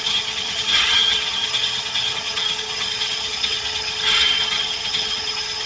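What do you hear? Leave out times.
Cordless drill motor running steadily with a constant whine as it spins a 7-inch vinyl record, while a sewing needle in a rolled paper cone rides the grooves and gives a thin, scratchy playback.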